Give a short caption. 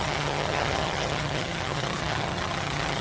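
Hughes 500-type light turbine helicopter flying low and slowing to hover.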